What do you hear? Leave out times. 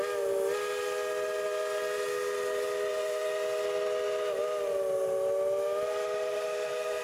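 Steam locomotive working.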